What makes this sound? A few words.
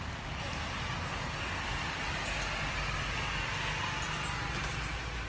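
background rumble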